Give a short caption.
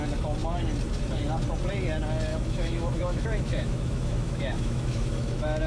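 Combine harvester running steadily, heard from inside the cab as a constant low engine hum.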